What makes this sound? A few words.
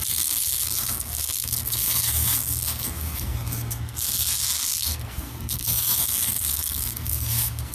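nail scratching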